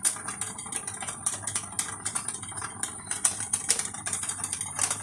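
Saffron seafood risotto bubbling in a pot on the stove: a steady hiss full of small irregular pops and clicks, over a low steady hum.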